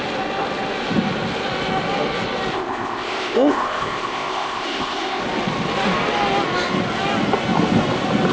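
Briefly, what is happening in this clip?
Outdoor ambience.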